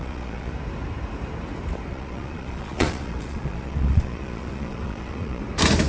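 Rear-loader garbage truck running steadily with a low rumble, with a short sharp noise about two and a half seconds in and a louder burst of noise near the end.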